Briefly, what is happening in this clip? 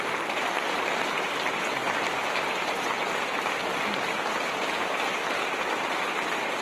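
Large audience applauding, a dense, steady clapping that starts at once and holds for the whole time.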